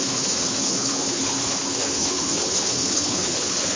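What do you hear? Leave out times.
Shelled corn pouring in a steady stream from a tipping truck's tailgate onto a grain heap, a loud, even hiss, with an engine humming low beneath it.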